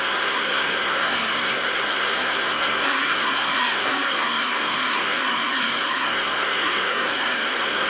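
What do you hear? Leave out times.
Electric countertop blender switched on and running steadily at full speed, grinding black-eyed peas with habanero and a little water into a smooth batter.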